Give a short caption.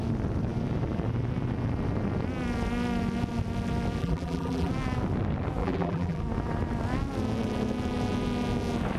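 Drone's electric motors and propellers whining over a steady rush of noise, their pitch wavering and sliding up and down as the drone manoeuvres.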